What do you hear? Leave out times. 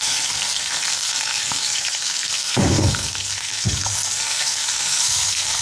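Finely chopped garlic and long-cut green chillies sizzling steadily as they fry in hot oil in a nonstick wok, with a few dull knocks of the spatula against the pan as they are stirred.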